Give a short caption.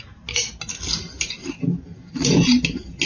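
A table knife scraping and clinking against the inside of a glass jar as strawberry jam is scooped out, in several short scrapes.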